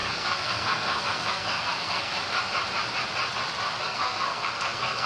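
Model railway train running past on the track: a model steam locomotive hauling coaches, its motor and wheels making a steady running noise with a fast, even pulsing.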